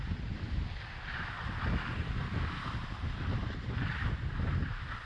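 Skis sliding and scraping over packed snow during a downhill run, under heavy wind buffeting on the microphone. The scraping hiss swells twice, about a second in and again around four seconds.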